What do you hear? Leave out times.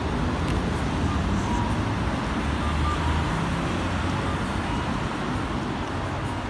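Road traffic: a steady rumble of cars going by.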